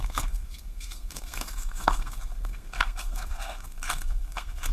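Paper sticker packet being torn open by hand: a run of short, uneven rips and crinkles as the strip is peeled off the wrapper.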